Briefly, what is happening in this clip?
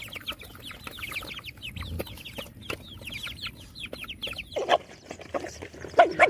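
Chickens calling around a feeding pack of dogs.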